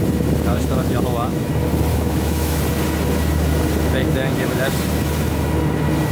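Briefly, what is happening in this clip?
Steady drone of a small ship's twin 540 hp Yuchai marine diesel engines under way, with wind buffeting the microphone.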